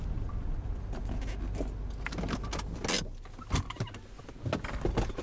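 Car engine running with a low rumble heard from inside the cabin, with scattered clicks, knocks and rustles as the driver handles the seatbelt buckle and things around the centre console. The loudest sharp click comes about three seconds in.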